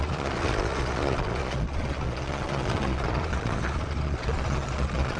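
Steady rumbling rush of noise on board a sailboat under way, heaviest in the low end.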